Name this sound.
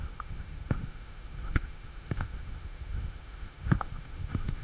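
footsteps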